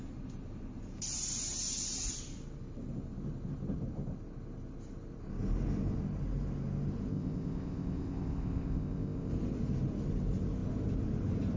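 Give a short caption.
Inside a MAZ-103 city bus.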